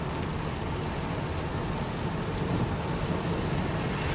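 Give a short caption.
Steady low rumble of a car's engine and tyres on a wet road, heard from inside the car, with faint ticks of raindrops hitting the car.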